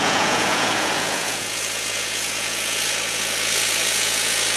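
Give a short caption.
Valtra 6400 tractor's diesel engine running under steady load as it pulls a reversible plough through wet, heavy soil, its pitch drifting slowly as it passes.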